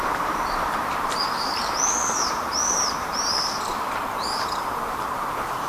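A small bird chirping: a series of short, high, arched notes, most of them packed together in the middle, over a steady low background rumble.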